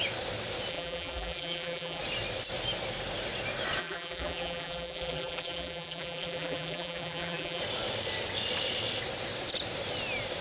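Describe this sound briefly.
Marsh ambience of insects trilling high and steadily in waves, with scattered short bird chirps and a steady low hum underneath.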